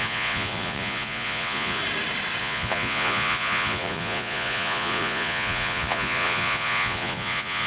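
Mondial Pack MV100 Super Stabilo coffee packaging machine running: a steady hiss and mechanical clatter, with sharp clicks every second or so.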